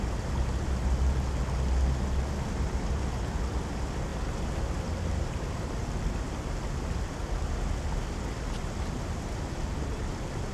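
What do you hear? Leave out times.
Steady rushing outdoor noise with a low rumble underneath that swells and fades now and then.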